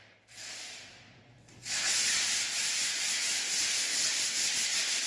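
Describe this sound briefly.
Hand sanding of a cement-rendered wall: quick back-and-forth rasping strokes of an abrasive block on the rough plaster, smoothing out its imperfections.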